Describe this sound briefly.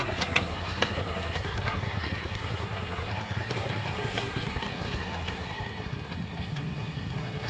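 Polaris RZR side-by-side engine running low and steady as the machine crawls over rock ledges.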